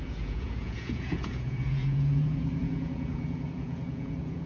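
A car passing on a city street, its engine note rising and loudest about two seconds in, over a steady low traffic rumble.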